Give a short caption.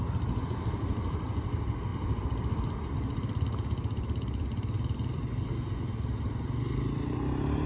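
Small 150 cc motorcycle engine running as the bike rides away and back.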